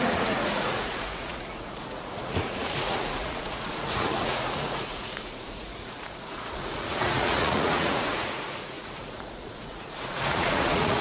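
Sea waves breaking and washing up a sand-and-shell beach, the surf swelling and falling back every few seconds, with wind buffeting the microphone.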